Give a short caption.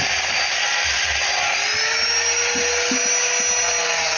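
Electric angle grinder with a sanding disc running continuously while sanding bare wood. Its whine repeatedly dips in pitch and recovers as the disc is pressed into the wood and eased off.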